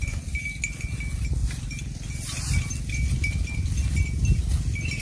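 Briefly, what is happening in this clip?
Young cattle in a pasture.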